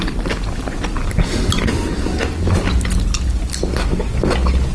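Close-miked mouth sounds of people chewing hard-boiled eggs: faint, irregular small wet clicks.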